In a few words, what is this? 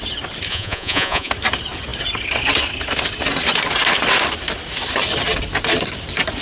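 bamboo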